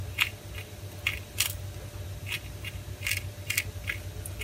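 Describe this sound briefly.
Prairie dog gnawing and crunching a treat held in its paws: faint, irregular crisp clicks of its teeth.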